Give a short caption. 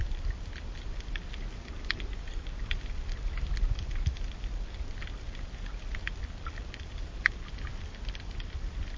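Underwater ambience picked up by a submerged camera.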